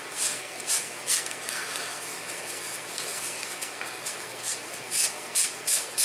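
Rope being pulled and slid through a monkey's fist knot as it is tightened strand by strand: faint, short rustling swishes, a couple about a second or two in and a quick run of four or five near the end.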